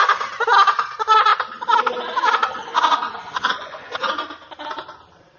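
A young man laughing in irregular bursts that fade away after about five seconds.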